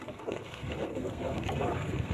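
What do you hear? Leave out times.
Water lapping and sloshing against the hull of a small wooden fishing boat, with wind buffeting the microphone and scattered knocks and clicks.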